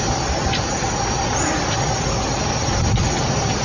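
Outdoor ambience of insects keeping up a steady high trill, with a couple of short high chirps. A brief low thump comes about three seconds in.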